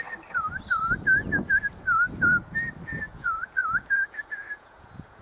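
A small songbird singing a run of short, clear whistled notes, some dipping in pitch and some level, about four a second, stopping about four and a half seconds in.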